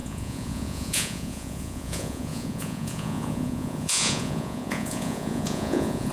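Two sharp slaps of a signer's hands striking together, a light one about a second in and a louder one about four seconds in, over a low steady room hum.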